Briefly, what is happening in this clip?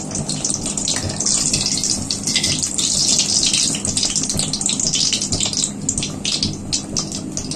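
Malpua batter deep-frying in hot refined vegetable oil in a wok.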